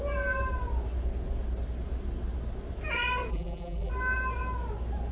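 Domestic cat meowing three times: a drawn-out meow, then a short higher one, then another drawn-out meow, each sliding down slightly in pitch at the end.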